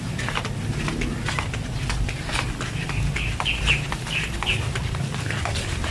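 Footsteps in flip-flops on grass and dry leaves, making irregular soft clicks and rustles. A bird chirps several times in quick succession around the middle.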